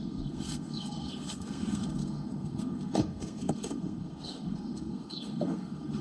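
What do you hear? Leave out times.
A few sharp clicks and knocks.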